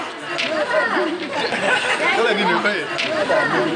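Several people talking at once in casual chatter, with two brief clicks, one about half a second in and one near the three-second mark.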